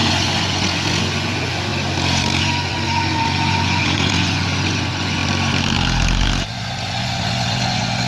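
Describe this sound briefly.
Tractor diesel engine running steadily under load while pulling a rotavator through wet paddy mud.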